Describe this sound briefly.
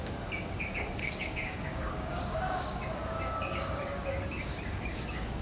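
Wild birds chirping and calling in short repeated notes over a steady low rumble of outdoor background noise.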